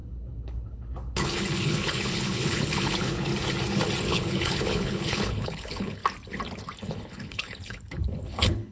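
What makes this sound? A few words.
sink water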